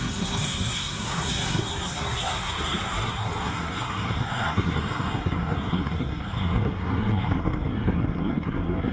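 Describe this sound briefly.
Dassault Falcon 2000's twin turbofan engines spooling up to takeoff power.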